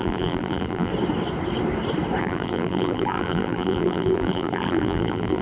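A metal spatula stirs and scrapes thick masala paste frying in oil in an aluminium kadai, as the paste is fried until the oil separates. It gives a few faint scrapes about a second apart, over a steady high-pitched whine.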